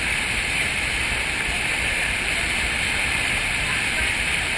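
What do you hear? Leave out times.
Steady wash of indoor pool noise: swimmers splashing and churning the water as they swim laps, with no single splash standing out.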